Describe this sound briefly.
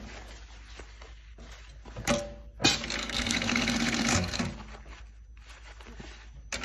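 Industrial sewing machine stitching a new palm onto a hockey glove in short stop-and-start runs.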